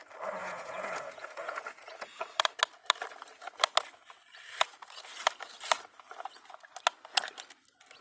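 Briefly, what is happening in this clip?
Plastic toy trucks and a toy excavator being handled in wet dirt and muddy puddle water: irregular scraping, rustling and sloshing.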